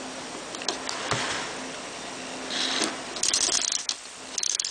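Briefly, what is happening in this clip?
Wind-up toy robot being wound by its clockwork key in about a dozen short ratcheting strokes.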